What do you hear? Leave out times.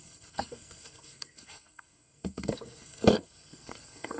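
A round plastic rapid bee feeder and its lid being handled and set on a wooden hive inner cover: scattered knocks and light rattles.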